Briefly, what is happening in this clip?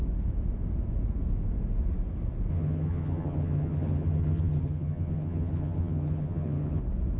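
A car driving with a steady low rumble of road and engine noise, with a few faint ticks and rattles.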